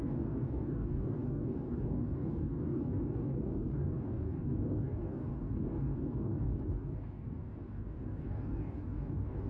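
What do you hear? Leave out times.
Steady road and engine rumble inside a moving car's cabin. Three short sharp clicks cut through it.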